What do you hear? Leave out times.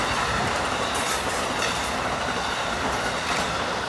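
Amtrak passenger train led by an ACS-64 electric locomotive passing through at speed.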